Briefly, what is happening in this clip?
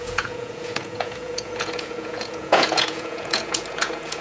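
Small twin-shaft shredder running with a steady hum as its hook cutters chew up a toy animal figure. Irregular clicking and crunching, with a few loud cracks as the figure breaks apart.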